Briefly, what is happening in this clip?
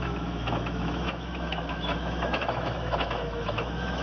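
Forklift running and driving, its motor giving a whine that rises and falls in pitch, over a steady low hum, with constant rattling clicks.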